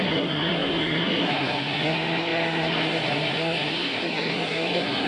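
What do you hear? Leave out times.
Supercharged engine of a mini-class pulling tractor running hard under load as it pulls down the track, its note wavering up and down.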